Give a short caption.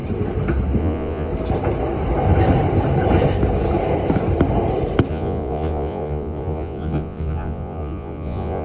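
Cabin noise of a JR Yamanote Line electric commuter train running between stations: a steady low rumble of wheels on rail with scattered clicks over the rail joints.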